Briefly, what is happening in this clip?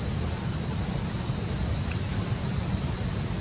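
Insects in the forest trilling in one steady, unbroken high-pitched tone.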